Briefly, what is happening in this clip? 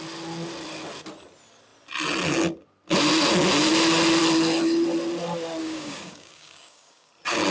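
Makita M8104B 430 W corded hammer drill boring into a concrete block.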